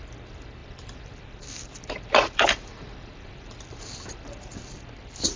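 Sharp clicks of a computer mouse at the desk: a quick cluster of three a little past two seconds in, and one more near the end.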